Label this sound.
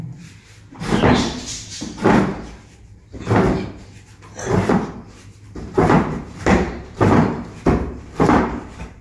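knocking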